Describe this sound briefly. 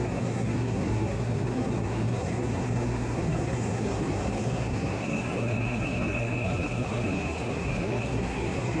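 CPTM série 7000 electric multiple unit pulling away along the track.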